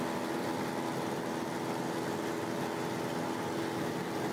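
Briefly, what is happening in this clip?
Cessna 172 piston engine and propeller running steadily in flight, heard as a loud drone inside the cabin.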